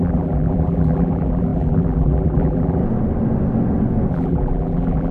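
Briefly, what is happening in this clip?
Onboard running sound of a Nissan Diesel Space Runner RA manual-transmission city bus: its diesel engine drones steadily over road noise, with a couple of brief clicks.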